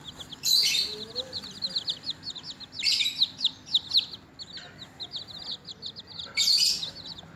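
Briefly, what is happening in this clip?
Baby chicks peeping.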